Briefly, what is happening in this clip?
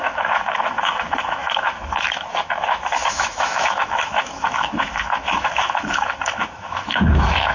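Close-miked eating: wet chewing and lip-smacking of a mouthful of curry, chicken and rice, a rapid, irregular run of sticky clicks.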